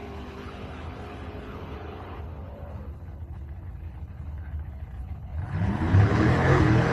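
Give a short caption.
Turbocharged New Edge Mustang GT's 4.6-litre two-valve V8 launching at full throttle down the drag strip, its revs climbing and dropping back at each upshift as it pulls away and fades.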